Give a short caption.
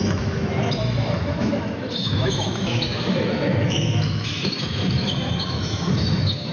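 A pickup-style basketball game on a gym court: sneakers squeaking in many short, high chirps on the floor, the ball bouncing, and players' indistinct voices calling out.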